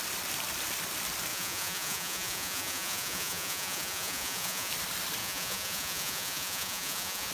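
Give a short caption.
Small mountain-spring waterfall: thin streams of water falling over a mossy rock face and splashing onto rocks and a pool below, a steady, even rushing splash.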